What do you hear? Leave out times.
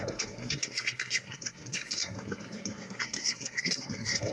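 Water lapping and splashing against a small wooden outrigger boat at sea, with frequent irregular sharp clicks and knocks.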